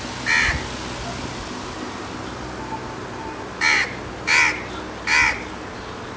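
Crows cawing: one caw, then after a pause three caws in quick succession, over a steady background hiss.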